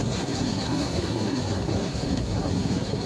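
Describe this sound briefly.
Strong wind buffeting the microphone over the steady rush of storm waves breaking around a ship's bow in heavy seas.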